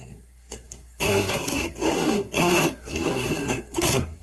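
Fine-toothed Irwin flush-cut pull saw cutting through a bamboo chopstick, with a run of rasping strokes, about two a second, starting about a second in. The saw's teeth are somewhat dull.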